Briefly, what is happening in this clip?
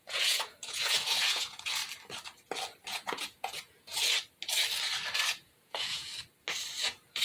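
A utensil stirring and scraping thick lightweight spackle, tinted with pink craft paint, in a plastic tub: irregular rasping strokes with short pauses between them.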